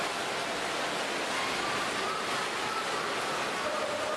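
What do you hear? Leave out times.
Steady ambience of a water polo game in an indoor pool: water splashing under the echoing voices of players and spectators.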